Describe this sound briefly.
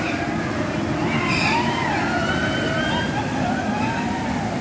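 Roller coaster train rumbling along its steel track. A steady, loud rumble runs throughout, with high, wavering squeals rising and falling over it.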